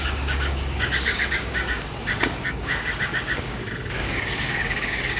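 House sparrow chicks begging for food, giving quick runs of short, high chirps again and again as the mother sparrow brings a caterpillar.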